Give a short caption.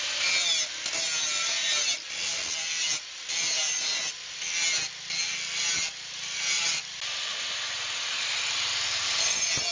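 Handheld angle grinder grinding the steel of a crescent blade cut from a disc plough, in repeated passes broken by short gaps where the disc leaves the metal.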